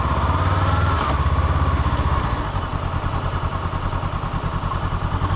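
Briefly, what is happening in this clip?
Honda CBR500R's parallel-twin engine running at low revs during slow riding.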